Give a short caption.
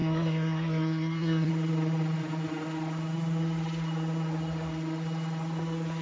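Electric random orbital sander running at a steady speed with an even hum while sanding bare wood.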